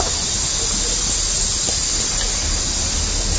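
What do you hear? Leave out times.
Steady high hiss over a low rumble of background noise, with a few faint ticks.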